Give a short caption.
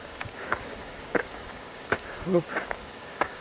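Footsteps of a walker on a stony forest trail.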